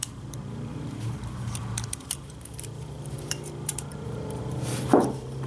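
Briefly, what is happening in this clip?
Small metal parts of a Ford 2N front-mount distributor clicking and clinking as they are handled and fitted by hand: a scattered series of sharp, light ticks.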